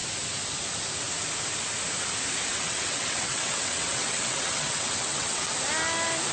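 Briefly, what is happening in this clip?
Man-made waterfall close by, its water pouring down and splashing into the pool below as a loud, steady rush.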